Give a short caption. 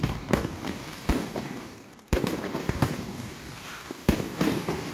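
Aerial fireworks display.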